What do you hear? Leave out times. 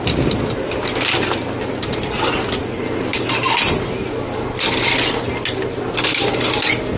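Clear plastic clothes hangers clacking and sliding along a clothing rack as garments are pushed aside one by one: a string of irregular, sharp clacks.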